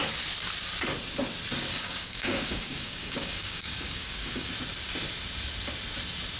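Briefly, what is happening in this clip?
Picanha (rump cap) sizzling fat-side on a hot stainless steel grill grate over charcoal and wood, a steady quiet sizzle broken by a few sharp crackles.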